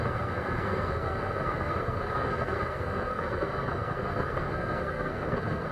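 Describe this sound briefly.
A motor running steadily at an even speed: a constant rumble with a steady hum, without change throughout.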